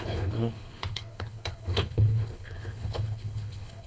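Scattered light clicks and taps of a disassembled heat gun's small plastic and metal parts being handled, the sharpest knock about two seconds in, over a low steady hum.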